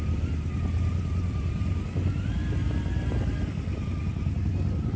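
Motorcycle engine running steadily at low speed, heard close up from the rider's own bike, with a slight rise and fall in revs a few seconds in.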